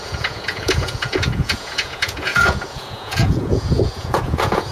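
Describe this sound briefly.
Irregular metallic clicks, taps and clinks of a hand spanner working the bolts of a Land Rover Series 3 clutch pressure plate off the flywheel.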